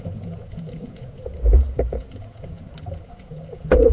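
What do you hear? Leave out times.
A scuba diver breathing underwater through a regulator.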